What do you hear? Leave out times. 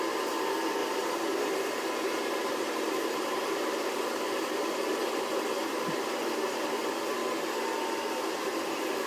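Steady hum of a running appliance motor.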